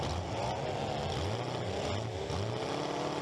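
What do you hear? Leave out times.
Demolition derby car's engine running loud through open exhaust pipes standing up out of the hood, revved up and falling back over and over as the car drives and rams. Sharp knocks of collisions break in now and then.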